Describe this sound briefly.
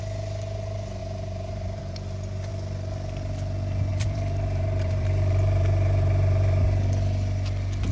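Cummins turbo diesel engine of a motorhome idling steadily.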